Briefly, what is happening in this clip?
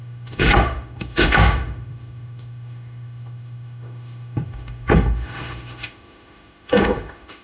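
Chef's knife chopping an onion on a plastic cutting board.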